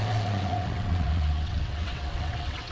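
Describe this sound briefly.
Audi A6 2.8 quattro's V6 engine pulling the car through wet mud, its tyres churning the mud, with wind buffeting the microphone.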